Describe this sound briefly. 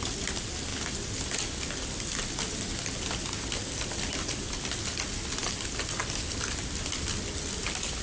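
Snow sounds: a steady fine crackling hiss, thick with tiny irregular ticks, at an even level.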